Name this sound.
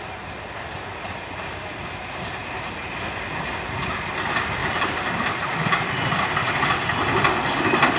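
diesel train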